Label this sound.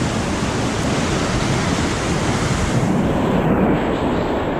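river rapids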